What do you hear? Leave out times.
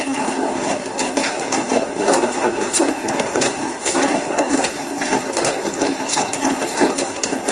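Beko WMB81445L front-loading washing machine turning its drum during the main wash: steady motor whir with wet laundry churning and clicking inside the drum.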